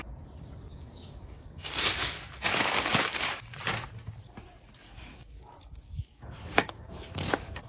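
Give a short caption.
Food-preparation sounds in quick succession.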